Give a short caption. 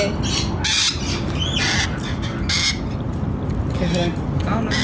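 A flock of rainbow lorikeets squawking, giving many short, harsh screeches in quick succession throughout.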